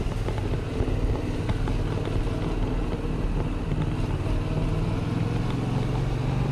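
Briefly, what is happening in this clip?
Yamaha MT-07's 689 cc parallel-twin engine on the move, with heavy wind rush on the microphone.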